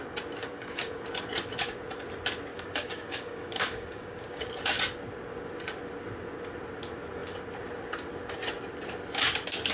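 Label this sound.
computer parts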